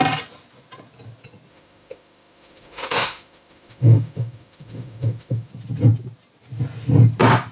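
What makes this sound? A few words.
brass bar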